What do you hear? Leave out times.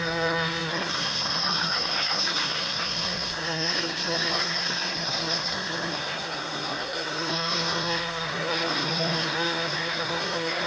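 Pressure washer running steadily, its water jet blasting pine needles and debris out of a metal roof gutter.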